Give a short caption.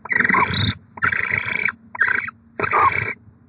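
Barn owls calling in the nest box. It opens with rapid twittering.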